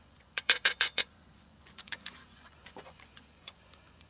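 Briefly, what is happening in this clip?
Metal hand tools clicking and clinking while fastening the alternator.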